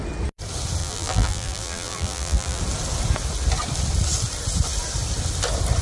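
Meat sizzling on a disposable barbecue grill, with a few short clicks of metal tongs against the wire grate. A low rumble of wind on the microphone runs underneath, and the sound drops out briefly at a cut about half a second in.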